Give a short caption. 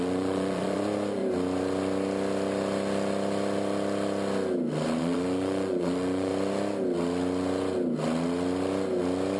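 Mercury Sable wagon's engine revving hard during a front-wheel-drive burnout.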